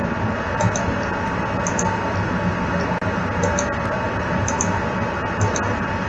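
Computer mouse clicking, quick double clicks roughly once a second, over a steady low background hum.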